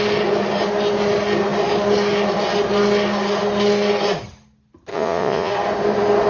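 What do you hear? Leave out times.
Mueller immersion blender running in a pot of potato leek soup, a steady motor hum as it purées the cooked potatoes and leeks.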